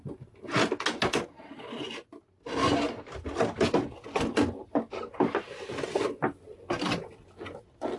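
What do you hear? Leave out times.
Cardboard figure box with clear plastic window film being handled and opened.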